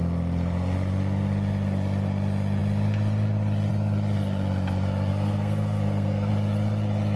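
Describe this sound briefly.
Tigercat 635D skidder's diesel engine running hard at full throttle while dragging a heavy load of logs uphill.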